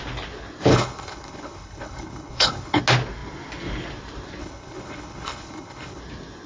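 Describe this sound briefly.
Scattered knocks and clinks of kitchenware, a metal tray and a pan on a portable gas stove, as fresh noodles are handled and moved into the pan of water. There are about ten separate knocks.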